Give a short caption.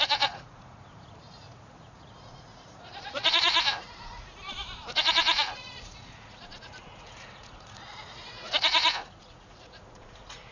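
Farm animals bleating.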